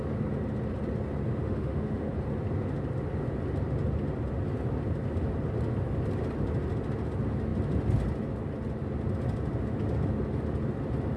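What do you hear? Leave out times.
Steady road noise and engine drone heard inside a car's cabin while cruising on a highway, a constant low rumble with no distinct events.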